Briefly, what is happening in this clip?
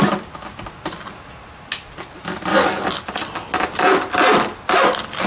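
Hook-blade knife slicing through the sidewall of a wet car tire, the rubber scraping and rasping in short, irregular strokes with pauses between.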